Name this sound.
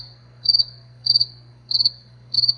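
cricket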